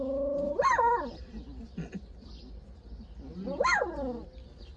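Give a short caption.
Podenco puppies whining and yelping.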